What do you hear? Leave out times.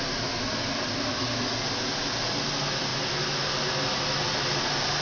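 Steady loud rushing of a kitchen ventilation fan.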